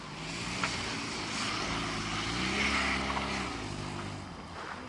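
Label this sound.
car engine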